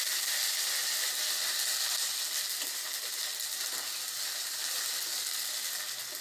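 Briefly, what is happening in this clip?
Chopped onion, garlic and ginger-garlic paste sizzling in hot oil in a non-stick kadai on a medium-high flame, with a wooden spatula stirring and scraping the pan now and then.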